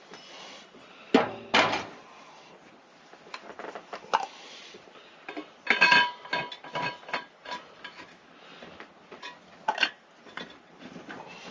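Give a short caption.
Camp cookware and dishes being handled on a camp stove.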